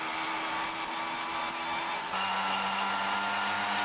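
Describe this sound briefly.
Small two-stroke auxiliary engines of several Saxonette and Spartamet motor-bicycles running together on a group ride, heard from one of the moving bikes. Several steady engine notes sit at slightly different pitches.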